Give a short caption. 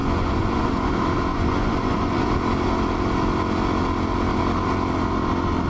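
Suzuki DR-Z400's single-cylinder four-stroke engine running steadily at cruising speed, heard from on board the moving bike.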